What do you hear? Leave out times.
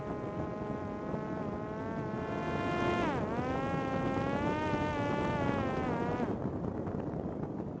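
Parrot Disco fixed-wing drone's electric motor and pusher propeller whining in flight, over wind rush. The pitch rises and falls with the throttle, drops a few times.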